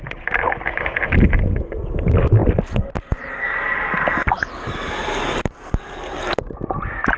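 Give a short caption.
Pool water splashing and sloshing right over a camera held at the waterline, with gurgling as it dips under. Irregular, with many small splashes and drips.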